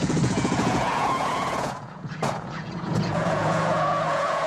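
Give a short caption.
Vehicle chase sounds: car and truck engines running and tyres skidding on dirt, with several sharp cracks.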